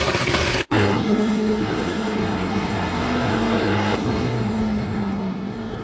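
A 1932 Ford Model A rat rod's four-cylinder engine running with an even beat, cut off abruptly about half a second in. Then an engine sound in the outro, its pitch falling slowly and fading.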